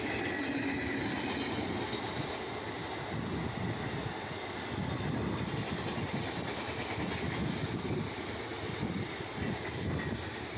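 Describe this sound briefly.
Electric locomotive-hauled passenger train passing: a continuous rumble of coach wheels on the rails with an irregular clatter over the track.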